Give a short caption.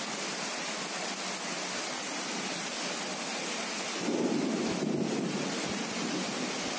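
Heavy rain pouring onto a flooded street, a dense steady hiss.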